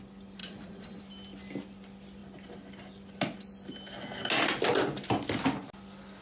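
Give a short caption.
A raccoon moving about inside an open refrigerator, knocking and rattling the plastic shelves and crisper drawers in scattered bursts.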